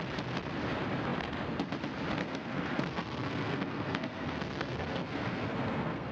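Fireworks display going off in a dense barrage: many rapid, overlapping bangs and crackles over a continuous rumble.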